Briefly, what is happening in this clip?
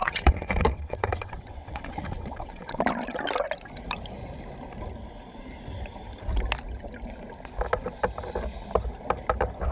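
Water sloshing and gurgling around the microphone.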